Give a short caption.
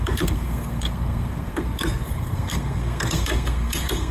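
Metal clicks and clinks of a wrench working the nut on a threaded steel axle bolt as it is loosened. The clicks come in irregular clusters of a few, over a steady low hum.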